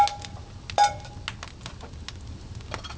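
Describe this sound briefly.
Metal cookware and utensils clinking now and then.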